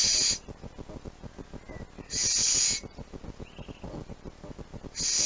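Little owl giving three hissing calls, about two and a half seconds apart, over a steady low crackling noise.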